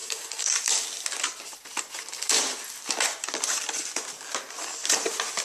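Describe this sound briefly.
Cardboard toy box being opened by hand: irregular crinkling, crackling and tearing as its flaps and tabs are pulled apart.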